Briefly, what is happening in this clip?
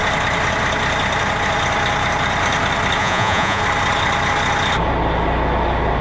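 A diesel engine running steadily in a boat's engine space, loud and constant.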